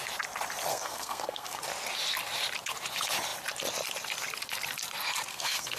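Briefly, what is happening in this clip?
Animals eating watermelon close to the microphone: a dog's wet chewing and crunching of a watermelon slice, dense sharp clicks.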